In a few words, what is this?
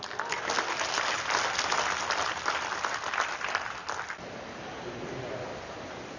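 tennis rally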